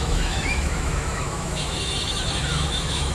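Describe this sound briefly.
Distant city traffic: a steady low rumble, with a few brief higher-pitched tones such as horns or calls sounding over it.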